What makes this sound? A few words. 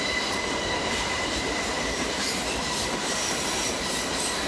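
freight train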